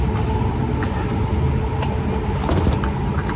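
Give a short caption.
Steady low rumble and faint constant hum of a fast-food restaurant dining room, with a few sharp clicks and small knocks from food being handled and eaten.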